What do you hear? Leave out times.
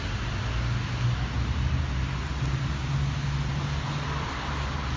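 Steady low rumble of road traffic with an even hiss over it, no single vehicle standing out.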